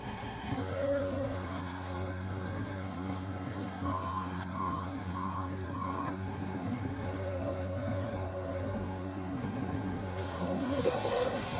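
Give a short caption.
Excavator engine running steadily while working a large rock-saw wheel attachment.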